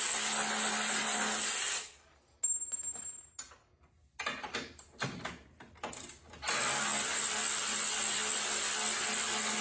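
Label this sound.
cordless drill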